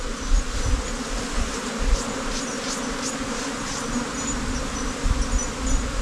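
Bees buzzing in a steady low hum.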